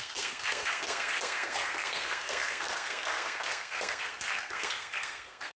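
Audience applauding, a dense patter of many hands clapping that cuts off abruptly near the end.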